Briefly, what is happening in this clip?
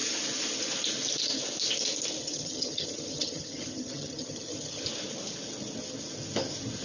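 Zalabia dough frying in hot oil in a pan, sizzling from the moment it is laid in.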